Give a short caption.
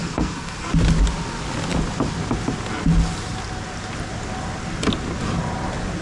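Kayak moving on open water with a steady low wind rumble on the microphone and scattered knocks and clicks from the hull and gear.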